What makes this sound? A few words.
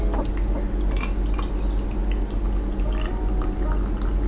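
liquid pouring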